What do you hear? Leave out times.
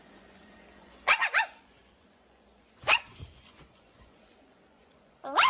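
Shih Tzu play-barking in short bursts.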